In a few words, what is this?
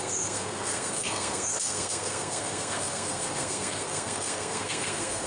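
paper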